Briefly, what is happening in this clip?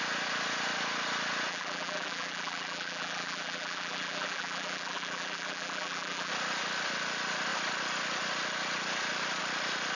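Briggs & Stratton 3 hp single-cylinder four-stroke engine running steadily.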